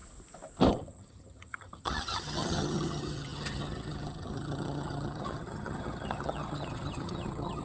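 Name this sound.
car engine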